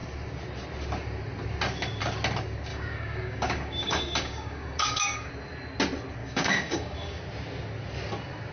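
Aluminium pressure cooker lid being twisted open by its handle once the steam has gone: a series of metal clinks, scrapes and sharp knocks of lid against pot rim, some with a brief ring, over a low steady hum.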